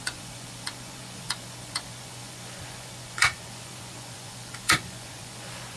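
A few light clicks, then two sharper clicks about a second and a half apart, as 12-volt test leads are touched to the terminals of an old EVAP purge solenoid. The solenoid gives no click of its own: it fails to actuate and is faulty. A faint steady low hum runs underneath.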